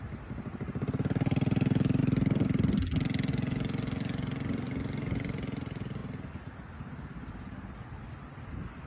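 A motorbike engine passing close by. It builds up, is loudest about two to three seconds in, then fades away over the next few seconds.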